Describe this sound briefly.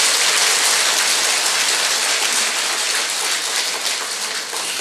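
A large congregation applauding steadily.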